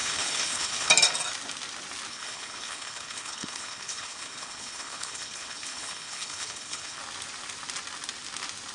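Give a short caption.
Thin semolina and rice-flour dosa batter sizzling steadily on a hot oiled tawa over a high flame as it is ladled on in a lacy layer.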